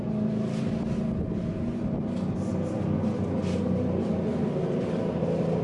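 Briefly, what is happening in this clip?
Suzuki air-cooled inline-four motorcycle engine running at a steady idle through its four-into-one header pipes.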